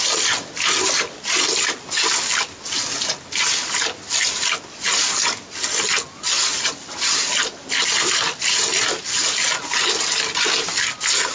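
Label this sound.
cow milking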